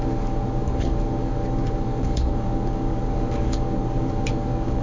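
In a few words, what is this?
trading cards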